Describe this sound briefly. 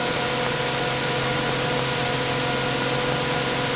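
Cessna 182's Continental IO-550 engine and propeller at takeoff power, heard as a steady drone inside the cockpit.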